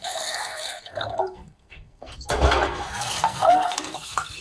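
Tap water splashing onto a stainless steel plate in a wash basin as it is scrubbed and rinsed by hand, with light clinks of the steel dishware. The flow dips briefly about two seconds in and comes back suddenly.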